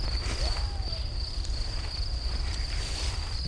path of seasons, june meadow, piramida - almost full moon rising
above the trees, grass is getting dry and almost all seeds flew already on their seasonal path
11 June 2014, 21:03